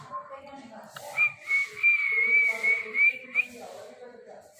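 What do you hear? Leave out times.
Whistling.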